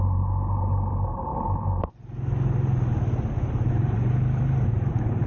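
Motorcycle engine running steadily under wind and wet-road hiss. About two seconds in the sound cuts out for an instant, then comes back with the engine note a little higher and the hiss louder and brighter.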